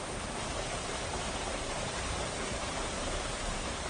well water surge sewer nearby
recorded with Sony PCM-D50, Tascam DAP1 DAT with AT835 stereo mic, or Zoom H2